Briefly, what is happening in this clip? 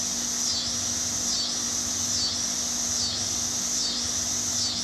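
Cicada chorus.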